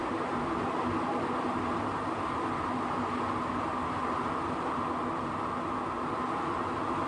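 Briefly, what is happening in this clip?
Montreal Metro Azur (MPM-10) rubber-tyred train heard from inside the car. The traction motor whine rises in pitch as it accelerates away from a station and settles into a steady running rumble.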